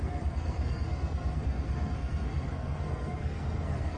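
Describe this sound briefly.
Diesel train running at a station platform: a steady low rumble with a faint, even whine above it.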